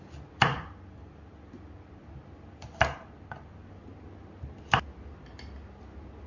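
Kitchen knife chopping through broccoli stems onto a wooden cutting board: three sharp knocks, about two seconds apart, the first the loudest.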